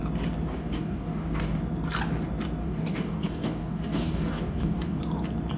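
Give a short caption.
A person chewing and crunching food close to the microphone, eating rice noodles in spicy fish curry with raw greens and crispy pork rinds, with scattered sharp crunches over a steady low hum.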